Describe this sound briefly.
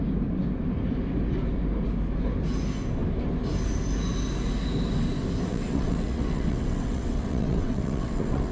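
An 81-760/761 'Oka' metro train running at speed, heard from inside the car: a loud, steady rumble of wheels on rails.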